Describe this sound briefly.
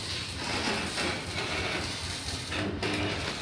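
Electric arc welding on a steel lift frame.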